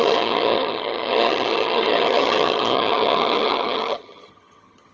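Weak, noisy AM shortwave broadcast on 6070 kHz (CFRX) coming from a portable receiver's speaker: rough copy, buried in hiss. It cuts off suddenly about three and a half seconds in, leaving near silence.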